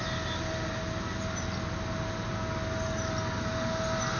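Blade 130X electric RC helicopter in flight some way off, its motor and rotors giving a steady whine with a constant high tone.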